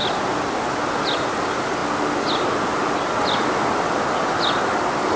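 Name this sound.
bird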